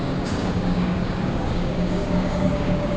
inside the media exhibition imagining media @ zkm of the center for art and media technology in karlsruhe - sounds of different mostly interactive media installations
soundmap d - topographic field recordings and social ambiences
4 June 2010, ~11:00